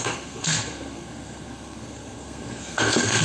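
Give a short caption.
Scattered clicks and taps of tools and small parts being handled and set down on a wooden workbench.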